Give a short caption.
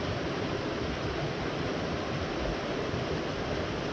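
Mountain stream rushing over rocks in a small cascade: a steady, unbroken rush of water.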